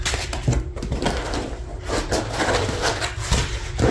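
Handling noise: scattered soft clicks, taps and rustles as parts of a laser engraver kit are moved about in their foam packaging and beside metal frame pieces.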